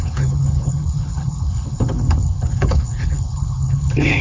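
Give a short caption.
Crickets trilling steadily in the background, a constant high tone. Over it come scattered light clicks and rubbing as a rubber hose is pushed onto the fitting of an oil catch can.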